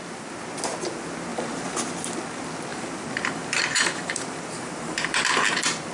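Small cooler mounting spacers being pushed onto the threaded backplate bolts around a CPU socket: faint scattered clicks and clinks, with a cluster of sharper clicks about halfway through and another near the end.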